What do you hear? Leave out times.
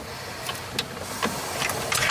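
Handling noise in a wooden hunting blind.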